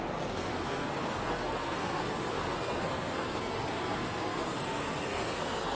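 Steady, even mechanical noise of parked semi-trucks idling, holding the same level throughout.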